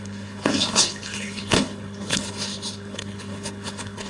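Steady low hum of a small submersible water pump running underwater, with camera-handling rustles and one sharp knock about one and a half seconds in, then a few lighter clicks as the camera is set in place.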